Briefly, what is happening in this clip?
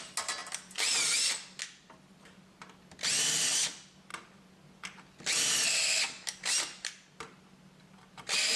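Cordless drill boring through sheet metal.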